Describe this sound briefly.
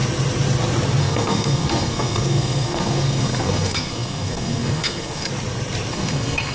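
Food sizzling in a pot or pan as it cooks, with scattered clinks and scrapes of a utensil stirring it.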